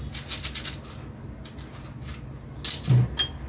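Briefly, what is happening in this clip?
Round metal cookie cutter pressed through rolled sesame dough onto a granite countertop: light scattered clicks and taps.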